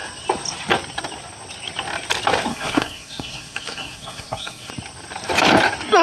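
Sounds of a person straining under a heavy lift: a sharp knock about half a second in, a loud forceful breath near the end, then a short loud vocal cry that falls in pitch.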